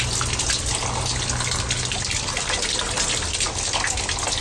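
Water running in a shower, splashing steadily with many small drips and spatters.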